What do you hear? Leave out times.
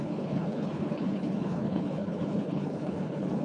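Steady hum inside the cabin of a Boeing 737-800 waiting on the ground, its CFM56-7B engines idling and the air conditioning running.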